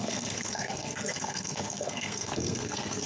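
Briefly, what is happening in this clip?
Water trickling and splashing down the leaf-shaped tiers of a small pump-fed cement tabletop waterfall fountain, with many small drips into the basin.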